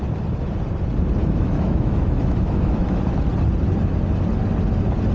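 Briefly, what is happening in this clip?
Ford F-250 pickup driving on a dirt road: the engine runs steadily under a constant rush of wind and road noise on the roof-mounted camera.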